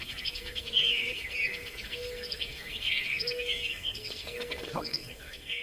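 Small birds chirping: short calls repeated over and over, with a faint steady low hum in broken stretches beneath them.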